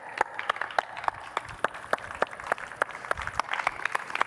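A small audience applauding, the separate hand claps heard distinctly rather than merging into a wash.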